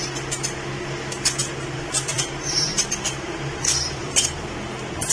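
Kitchen knife cutting through watermelon rind: about a dozen short, crisp cuts at an uneven pace, over a faint steady hum.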